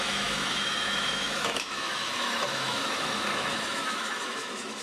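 Bench grinder motor running with its stone wheel spinning free. About one and a half seconds in there is a sharp click, after which the hum slowly fades and drops a little in pitch, as the grinder winds down.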